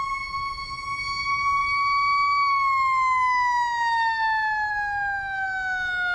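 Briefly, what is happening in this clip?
Fire truck siren wailing.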